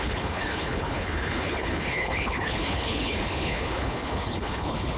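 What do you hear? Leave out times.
Small songbirds singing, with repeated high trills and chirps, over a steady low rumble of outdoor background noise.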